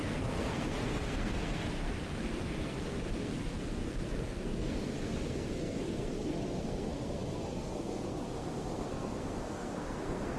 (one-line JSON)
{"title": "坂里沙灘, Beigan Township - sound of the waves", "date": "2014-10-13 13:09:00", "description": "Sound of the waves, In the beach, Windy\nZoom H6 +Rode NT$", "latitude": "26.22", "longitude": "119.98", "altitude": "1", "timezone": "Asia/Taipei"}